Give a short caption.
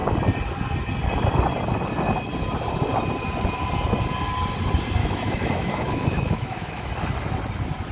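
A DB Class 442 (Bombardier Talent 2) electric multiple unit running past.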